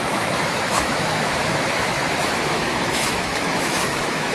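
Steady rushing of a creek's flowing water, with a few faint crunches of footsteps on dry leaf litter.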